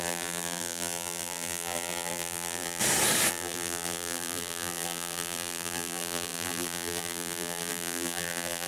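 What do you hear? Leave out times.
Waterfall pouring down a rock gorge.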